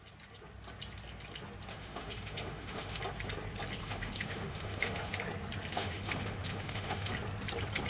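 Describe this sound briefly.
Small dog drinking from a wall-mounted water bottle, licking its metal spout.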